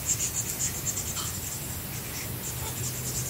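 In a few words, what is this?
marker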